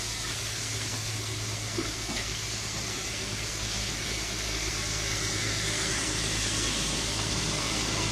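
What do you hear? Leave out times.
Diesel engine of a BR Class 03 shunter running with a steady low drone.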